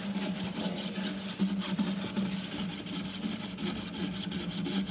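Hacksaw cutting through white PVC drain pipe, in quick, even back-and-forth strokes that start suddenly.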